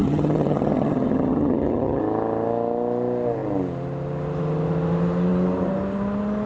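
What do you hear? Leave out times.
Car engines accelerating past one after another.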